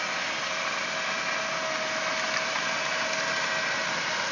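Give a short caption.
Vervaet Hydro Trike self-propelled muck spreader running steadily as it drives across the field spreading sewage sludge.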